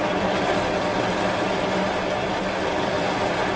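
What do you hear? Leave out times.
Steady rain: a continuous, even hiss of falling rain with a faint steady hum underneath.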